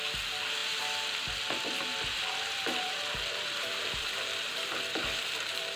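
Blended chili spice paste sizzling as it fries in oil in a nonstick frying pan, stirred with a spatula that scrapes and knocks against the pan about twice a second.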